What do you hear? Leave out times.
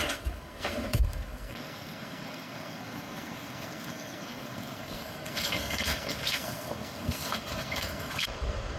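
Scattered knocks, clatters and scraping from manual building work with hand tools, rubble and concrete blocks.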